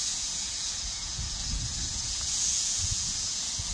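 Steam locomotive hissing steadily as it lets off steam, the hiss swelling and easing, with gusts of wind rumbling on the microphone.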